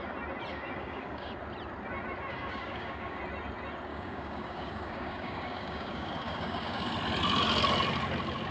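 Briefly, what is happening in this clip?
A motor vehicle passing by.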